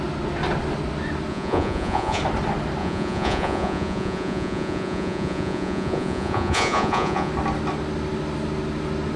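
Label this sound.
hydraulic breaker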